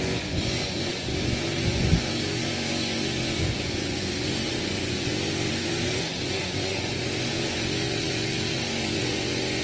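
Small camera drone's propellers humming steadily, the pitch wavering slightly now and then.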